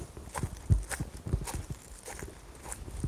Soundscapes > Nature
Mildura - Walking crunchy
Soundscape recording from outback Australia - Mildura. Plane in distance. wind, very quiet recording.
Soundscape, Wind, Mildura